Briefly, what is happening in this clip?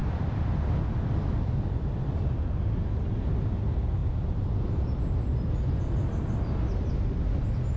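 Car driving slowly, its steady low road and engine rumble heard from inside the cabin.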